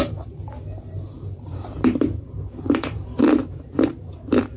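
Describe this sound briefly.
Baked clay pot being bitten and chewed close to the microphone: sharp, dry crunches with chewing between them.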